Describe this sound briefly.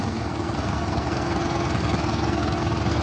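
Crawler dozer's diesel engine running steadily.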